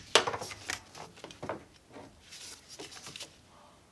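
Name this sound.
wire cutters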